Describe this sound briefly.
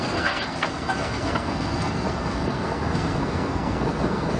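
Trams running through a street junction.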